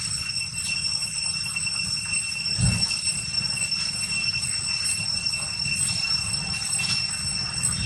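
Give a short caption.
A steady high-pitched ringing drone with overtones, under irregular light ticks and rustles.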